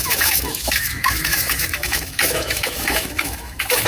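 Country chickens pecking grain from a steel plate and the concrete, a rapid irregular clicking, with a few calls from the flock.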